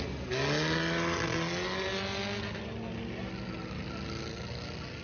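Demolition-derby car engine revving hard about half a second in, its pitch climbing, holding, then slowly easing off, with a hiss of tyre noise over it.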